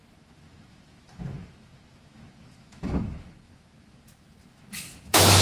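Gunfire on an indoor range: two dull thumps about a second and a half apart, then a much louder shot near the end that rings on in the range's echo.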